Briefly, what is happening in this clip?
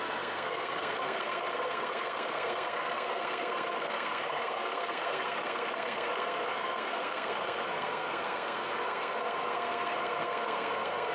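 Axminster Workshop AW405FS scroll saw running steadily, its blade cutting a curved bird-head shape through a block of 17 mm tulipwood.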